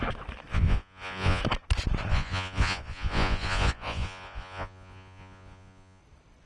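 Handling noise from a body-worn action camera: scraping, rustling and sharp knocks as the rain jacket rubs against it and the wearer moves. It stops about four and a half seconds in, leaving a faint steady hiss.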